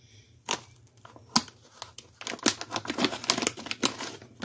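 Foil-lined paydirt bag crinkling as it is handled, with scattered light clicks and rustles that get busier about halfway through.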